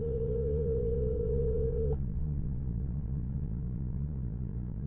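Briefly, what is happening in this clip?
Telephone ringback tone heard over the phone line.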